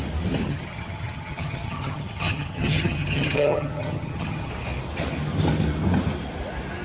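Light-rail tram running, heard from on board: a steady low rumble from the running gear, with irregular knocks from the wheels over the track.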